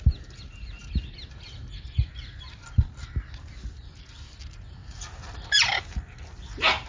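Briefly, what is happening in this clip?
Parrots squawking.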